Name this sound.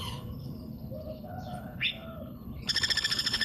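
woodpecker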